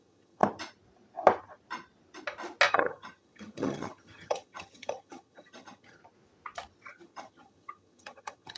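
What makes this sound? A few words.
toy train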